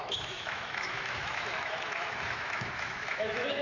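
Sound of an indoor basketball game in a gymnasium hall: a basketball bouncing on the wooden court amid a loud wash of players' and onlookers' noise. A voice is heard near the end.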